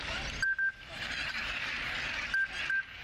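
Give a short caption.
1/10-scale electric RC touring cars racing: a steady high whine and hiss of their electric motors and tyres on tarmac. Short high beeps cut in singly and in quick runs of three to five, as from the lap-timing system registering cars crossing the line.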